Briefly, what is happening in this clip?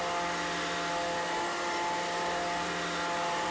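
Hoover Decade 80 upright vacuum cleaner running steadily with a whine.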